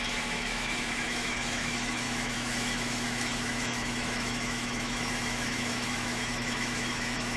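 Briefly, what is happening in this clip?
Grizzly horizontal metal-cutting bandsaw running steadily as its blade cuts through a short 1.5-inch steel tube with a welded-in bung, almost solid steel.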